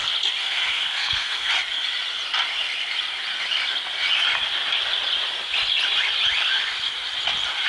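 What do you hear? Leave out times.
Electric radio-controlled off-road buggies, including a Schumacher CAT SX, running laps on a dirt track: a steady high whine of motors and gears with tyre noise, broken by occasional sharp clicks and knocks as the cars land or hit the track edges.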